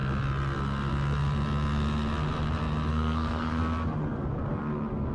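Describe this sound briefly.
Yamaha R15 V2's single-cylinder four-stroke engine running while riding, with wind rushing over the microphone.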